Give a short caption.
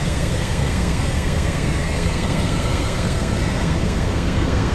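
Helicopter running steadily: a deep, even rotor and engine rumble with a few faint high steady turbine tones over it.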